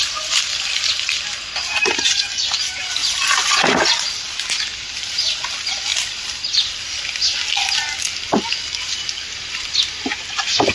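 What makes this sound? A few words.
wooden boards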